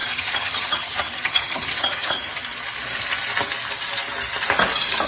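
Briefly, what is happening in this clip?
Ribeye steaks sizzling steadily in butter and oil in a hot frying pan.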